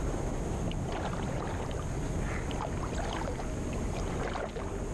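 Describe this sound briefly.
Kayak paddling on calm water: the paddle blades dip in, and water splashes and drips in scattered short bursts over a steady hiss.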